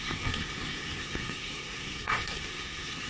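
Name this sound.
frying food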